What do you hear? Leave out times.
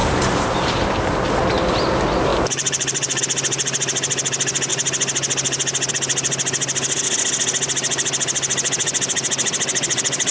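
Helicopter noise heard from on board.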